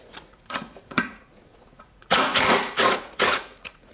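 Cordless impact driver hammering in three short trigger pulses on a motorcycle's front axle nut, after a few light metal clicks of tools being handled.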